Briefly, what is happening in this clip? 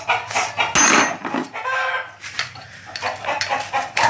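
Chickens clucking, mixed with rustling and knocks from a cloth and parts being handled close to the microphone.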